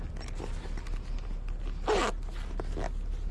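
Zipper on a fabric gear bag pulled in three short strokes, each a quick swish sliding down in pitch, over a steady low hum.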